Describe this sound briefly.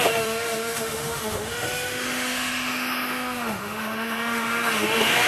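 Litheli 40V cordless brushless electric lawn mower cutting very tall, overgrown grass: a steady motor hum whose pitch sags briefly and recovers again and again as the blade takes on the thick grass, with a rushing noise of cutting over it at times.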